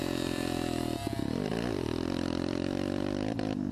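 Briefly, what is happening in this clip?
Motocross dirt bike engine heard from on the bike, revving up and down over and over as the throttle is opened and closed around the track.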